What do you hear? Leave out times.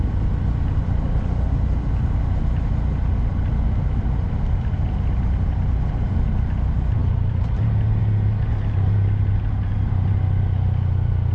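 2022 Honda Grom's 124 cc single-cylinder engine running while riding, steady throughout, its pitch rising and falling slightly.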